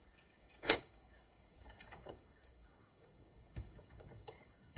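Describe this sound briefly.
Scattered clicks and knocks of objects being handled.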